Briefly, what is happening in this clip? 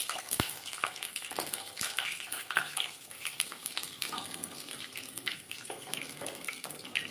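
Battered raw-papaya pakoras deep-frying in hot oil in a steel kadai.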